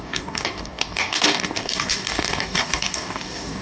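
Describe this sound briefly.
Trading card pack wrapper being torn open by hand.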